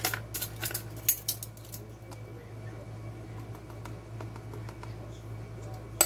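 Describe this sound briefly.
Metal measuring spoons clicking and clinking as spice is scooped and measured from a plastic container.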